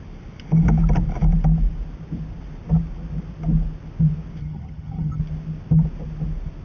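Small waves slapping against a plastic kayak hull in irregular dull thumps. About half a second in comes a cluster of knocks and rattles as fishing line and wet seaweed are hauled aboard.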